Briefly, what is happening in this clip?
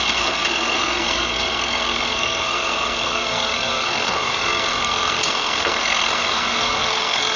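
Vacuum coffee-powder packing machine running under test: a loud, steady mechanical whir with several sustained tones.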